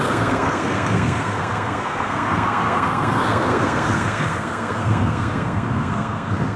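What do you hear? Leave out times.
Strong wind blowing over the microphone in uneven gusts, over a steady rushing noise.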